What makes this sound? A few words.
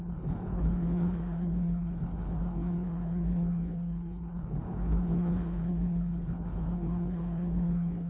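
drone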